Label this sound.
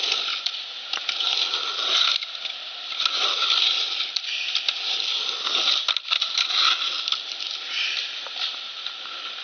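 skateboard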